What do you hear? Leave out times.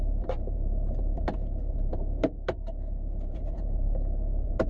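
Steady hum inside a car, with irregular plastic clicks and knocks as the cabin air filter housing behind the Toyota Prius glove box is handled, a few of the knocks louder than the rest.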